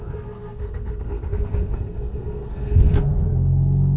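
2006 Mazda RX-8's 1.3-litre two-rotor rotary engine cranking on the starter for about three seconds, then catching about three seconds in and running at a raised idle of about 2,000 rpm.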